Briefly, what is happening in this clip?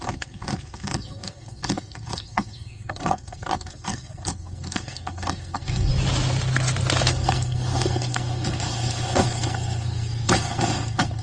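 Sugarcane being cut and handled by hand: irregular sharp chops and cracks.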